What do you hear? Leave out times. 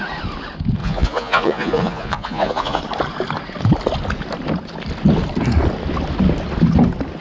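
Irregular knocks, thumps and handling noises on a small fishing boat as a hooked perch is brought in and unhooked, over a background of water and wind.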